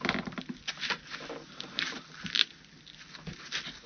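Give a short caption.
Foam pipe insulation being pressed and worked by hand around a metal drain fitting.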